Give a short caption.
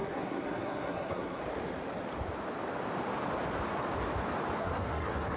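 A shallow, rocky creek flowing and rippling over stones.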